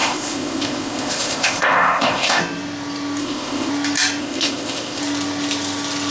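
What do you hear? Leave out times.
Handling noise as a plastic cheese mould and a perforated stainless steel tray are lifted, turned and set down, with gritty scraping and light clicks.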